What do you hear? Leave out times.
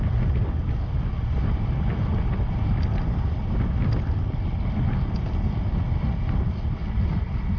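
Loud, steady wind buffeting the microphone, a deep rumble strongest in the low range.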